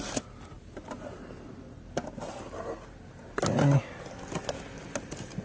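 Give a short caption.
Boxed model cars in cardboard and plastic display boxes being moved and handled on a shelf: several short bursts of scraping, clicking and rustling.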